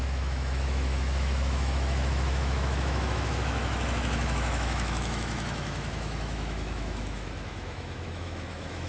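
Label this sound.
excavator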